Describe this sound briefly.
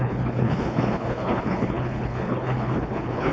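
A vehicle engine idling with a steady low hum, under a wash of traffic and wind noise.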